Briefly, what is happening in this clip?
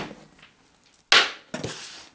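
A cardboard box being set down on a tabletop and handled.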